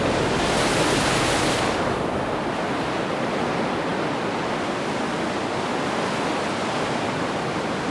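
Rough sea in a storm: waves breaking with a steady rush of surf and spray. One wave breaks louder between about a half and two seconds in.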